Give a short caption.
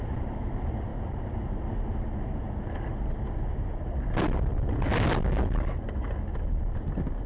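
A car rolling over, heard through a dashcam's microphone: a steady rumble.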